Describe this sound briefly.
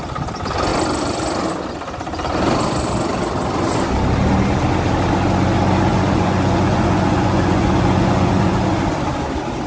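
Truck engine running.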